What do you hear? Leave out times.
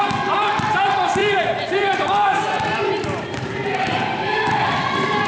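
A basketball bouncing and being dribbled on a sports-hall floor during play, among the constant shouting of players and spectators.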